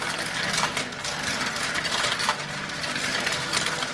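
Many marbles rolling and clattering through a GraviTrax marble run: a continuous rolling rattle over the plastic track pieces and metal rails, full of quick clicks, with a few sharper knocks as marbles drop and strike each other.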